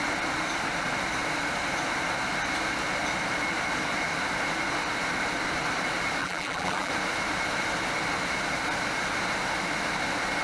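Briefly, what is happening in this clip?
Inside a 2018 Nova Bus LFS diesel transit bus on the move.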